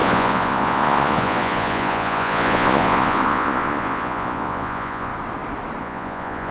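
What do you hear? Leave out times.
Road traffic: several cars passing one after another, each swelling and fading.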